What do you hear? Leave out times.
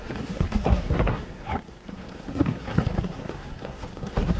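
Commencal Meta v4.2 mountain bike riding down a rough dirt trail: a steady rumble of tyres over the ground, broken by many short knocks and rattles from the bike as it hits bumps.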